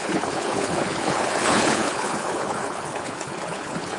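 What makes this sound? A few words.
ocean waves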